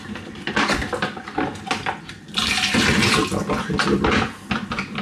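Foil pouch crinkling as it is handled, with the rinse water from the pouch pouring out into a plastic brewing bucket for about a second, roughly two and a half seconds in.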